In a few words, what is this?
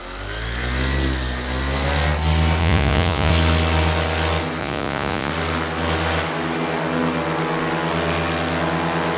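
paramotor engine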